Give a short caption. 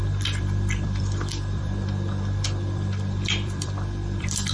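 A person chewing a mouthful of shrimp, with scattered small clicks and smacks of the mouth, over a steady low hum.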